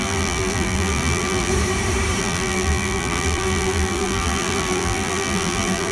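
Sydney Trains H-set (OSCAR) electric multiple unit running: a steady loud hum with a few constant whining tones over it.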